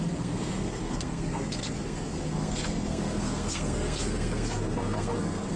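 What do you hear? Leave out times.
Pickup trucks driving slowly past at close range, their engines running, loudest as the first one passes.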